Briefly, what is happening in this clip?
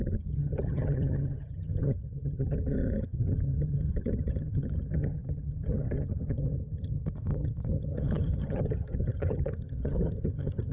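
Muffled underwater noise on a diver's camera: a constant low rumble of water moving over the camera housing.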